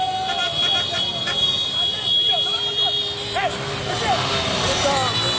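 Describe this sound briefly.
Crowd voices shouting over running vehicles.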